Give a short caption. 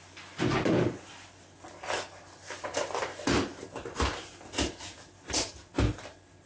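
Plastic food storage tubs and their lids being handled on a kitchen counter.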